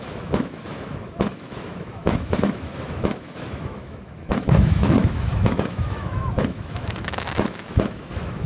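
Fireworks going off: sharp bangs about once a second at first, then from about halfway a louder, thicker run of pops and crackling, ending with one last strong bang.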